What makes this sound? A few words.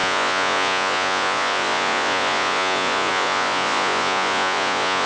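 fan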